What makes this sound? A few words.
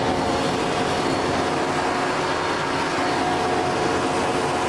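table saw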